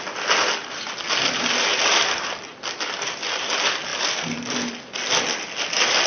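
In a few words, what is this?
plastic bag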